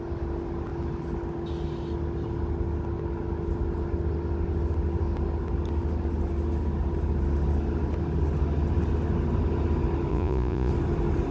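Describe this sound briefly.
Renfe Class 599 diesel multiple unit running steadily with a low drone and a steady hum, growing gradually louder.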